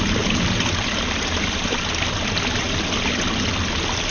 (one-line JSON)
{"title": "Utena, Lithuania, hidden streamlets", "date": "2022-02-03 15:20:00", "description": "Sennheiser ambeo headset. Standing at the hidden streamlets", "latitude": "55.49", "longitude": "25.59", "altitude": "106", "timezone": "Europe/Vilnius"}